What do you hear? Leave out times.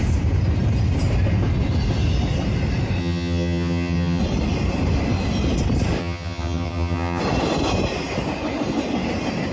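Double-stack container well cars of a freight train rolling past close by. There is a steady heavy rumble.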